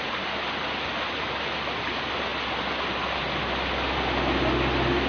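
Steady rushing of a small stream. A faint low hum joins it about three and a half seconds in.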